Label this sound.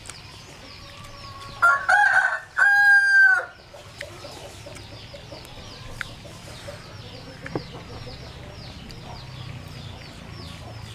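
rooster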